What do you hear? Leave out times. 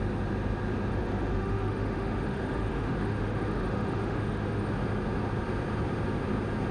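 Cessna 172R's four-cylinder Lycoming engine and propeller droning steadily in flight, heard inside the cabin.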